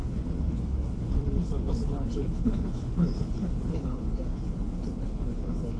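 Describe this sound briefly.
City bus engine idling with a steady low rumble, heard from inside the cabin, with voices talking in the background.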